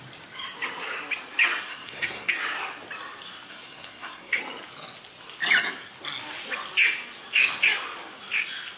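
Young long-tailed macaque giving a run of short, high calls, about nine in all, several sweeping sharply up and then down in pitch.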